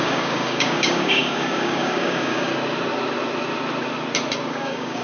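A stone pestle and a spatula knocking and scraping on a stone mortar, with sharp clicks in two pairs, about half a second in and again about four seconds in, over a steady background hum.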